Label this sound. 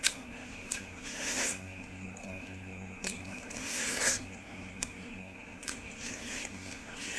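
eating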